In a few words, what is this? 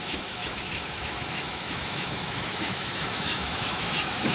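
steam train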